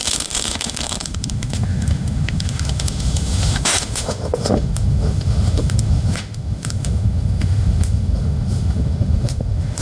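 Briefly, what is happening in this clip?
Wood campfire crackling, with sharp irregular pops and snaps.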